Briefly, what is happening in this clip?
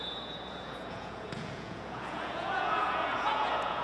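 Indoor futsal court sound: ball thuds and shoe noise on the court.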